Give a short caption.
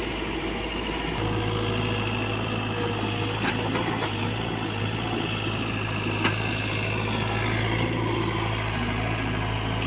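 Diesel engines of an SDLG E680F crawler excavator and a farm tractor running steadily while the excavator digs and loads soil: a continuous low engine hum.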